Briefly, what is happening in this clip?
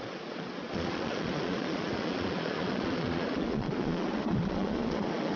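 Rushing creek water through small whitewater rapids, a steady hiss that grows louder in steps.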